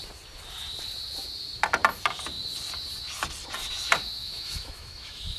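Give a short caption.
An insect calling in a steady repeating pattern.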